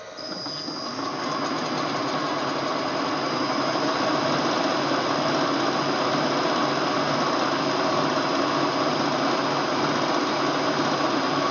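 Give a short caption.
Vertical milling machine running, its motor and variable-speed vari-disc pulley drive making a rattle and squeaks with a steady high whine: the vari-discs are bent out of shape.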